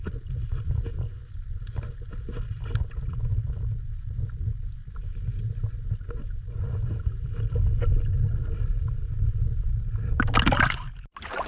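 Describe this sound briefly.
Muffled sound of shallow reef seawater heard through a camera held in the water: a steady low rumble of moving water with many faint scattered clicks and crackles.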